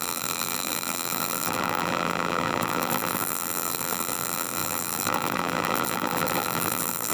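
Asli Punjab electric water pump running steadily, a continuous motor hum with a higher whine over it, while it draws about 4.2 amps.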